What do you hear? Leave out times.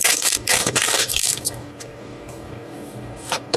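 Foil trading-card pack wrappers crinkling and rustling in several bursts as the packs are handled, with scissors cutting a pack open.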